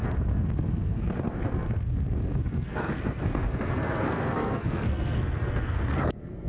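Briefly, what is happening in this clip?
Heavy wind buffeting the microphone of a handlebar-mounted camera on an electric scooter moving at speed, a dense low rumble.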